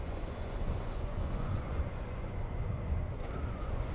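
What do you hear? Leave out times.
Steady wind rush on the microphone mixed with the running and road noise of a Honda Vario 150 scooter riding along.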